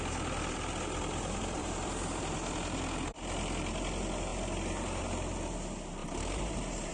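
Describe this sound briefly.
Belarus 510 tractor's diesel engine running steadily under load while hauling a trolley heaped with soil.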